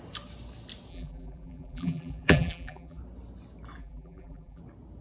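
Drinking from a plastic shaker bottle: a few small clicks as it is handled, and a sharp plastic clack about two and a half seconds in, followed by quiet mouth and swallowing sounds.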